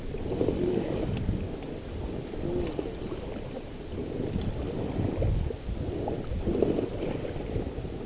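Wind rumbling on the microphone over the wash of river water around a paddled inflatable raft.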